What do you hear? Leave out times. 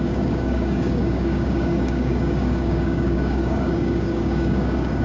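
Cabin noise of a jet airliner taxiing: the engines at low thrust give a steady low rumble with a constant hum over it, unchanging throughout.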